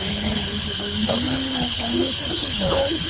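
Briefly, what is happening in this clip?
People talking in low voices, over a steady high drone of insects.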